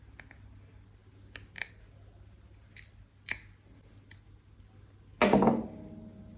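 A metal pry tool working at the glued seam of a small device case, giving a run of sharp clicks and ticks. About five and a half seconds in comes one louder knock with a brief ringing tail.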